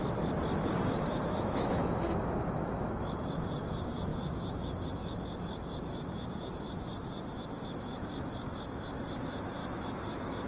Soundscapes > Urban
AMBSubn-Summer Under the Bridge onto the Island, overhead traffic, crickets birdsong 630AM QCF Gulf Shores Sony IC Recorder
Underneath the Main Bridge onto the Island, Gulf Shores, Alabama. Overhead traffic, morning crickets and birdsong. Summer Morning.
Traffic, Morning, Birdsong, Summer, Bridge, Crickets, Island